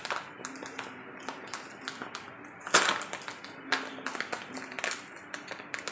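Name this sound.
foil sachet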